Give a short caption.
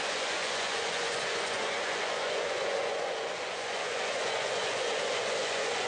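Three-rail O-gauge model trains running on metal track: a steady, even rolling noise of wheels on rails with no distinct clicks or pauses.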